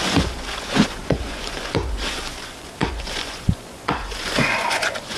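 Hatchet chopping a small freezer-burned codfish on a log: about eight sharp chops at an uneven pace, the blade going through the fish into the wood beneath. Some rustling handling near the end.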